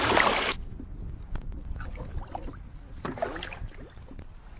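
Water splashing hard at the side of a canoe as a hooked lake trout thrashes at the net, cut off sharply about a second in. After that, wind rumbles on the microphone, with scattered light knocks and clicks of the net and gear being handled in the canoe.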